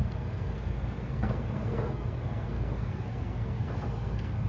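A few faint taps and scratches of the FLY Fusion pentop computer's pen tip writing on notebook paper, about one, one and a half and three and a half seconds in, over a steady low background hum.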